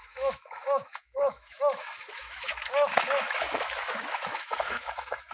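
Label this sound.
duck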